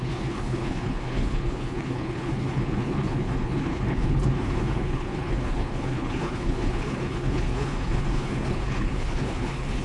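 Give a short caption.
Steady engine and road noise of a moving car, heard from inside the cabin with the driver's window open.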